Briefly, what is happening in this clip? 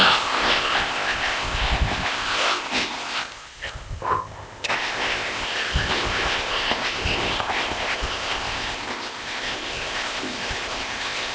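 Snow hissing and scraping under a climber glissading seated down a steep snow couloir, with wind buffeting the microphone.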